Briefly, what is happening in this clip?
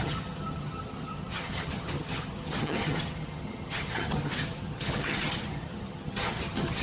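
Air rifle being shot and handled: a string of sharp knocks and clunks at irregular spacing.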